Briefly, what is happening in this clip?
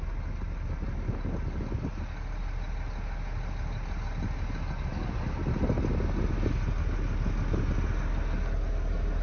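1994 Case IH 7220 Magnum's six-cylinder turbo diesel running steadily, heard from inside the cab.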